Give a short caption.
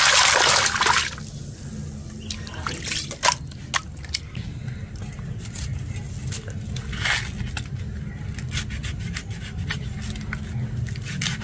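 Liquid sounds: scattered drips and small splashes over a steady low rumble.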